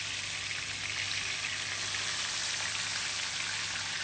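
Two whole tilapia shallow-frying in hot oil in a pan: a steady sizzle of oil bubbling around the fish.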